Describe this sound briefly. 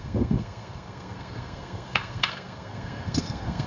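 A mason's hand tools ticking lightly against sandstone blocks as he works the stones of a window surround: about five short, sharp clicks, some in quick pairs.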